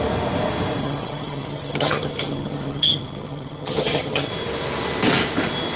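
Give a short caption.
Steady running noise inside a NSW Xplorer diesel railcar, with a few sharp clunks and knocks from a fold-down baby change table and toilet fittings being handled.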